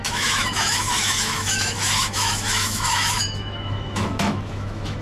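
Broad steel scraper rasping across a round steel griddle plate in quick repeated strokes for about three seconds, scraping the cooking surface clean. About a second after the scraping stops there is a sharp knock, the loudest sound.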